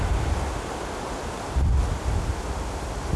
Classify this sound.
Soundscapes > Nature